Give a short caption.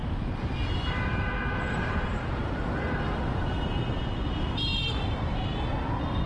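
Steady street-traffic and engine noise with many short horn honks from several vehicles.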